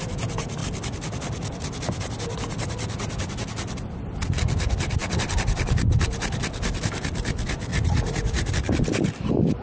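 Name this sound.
grater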